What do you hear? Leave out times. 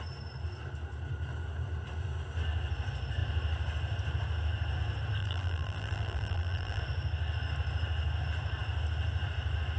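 Diesel freight locomotive sound.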